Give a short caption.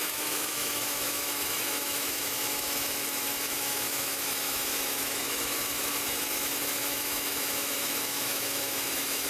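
Crankshaft belt polishing machine working the journals of a 1970 Porsche 911E crankshaft as it turns slowly in a lathe, lightly polishing the surface rather than removing material.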